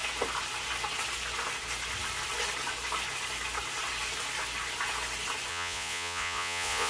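Congo (patwa) fish half-frying in hot oil in a karahi, a steady sizzle, with a few faint scrapes of a slotted spoon as the pieces are lifted out.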